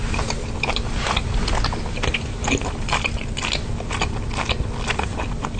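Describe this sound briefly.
A person chewing chewy tteokbokki rice cakes close to the microphone, with many short wet mouth clicks and smacks scattered throughout.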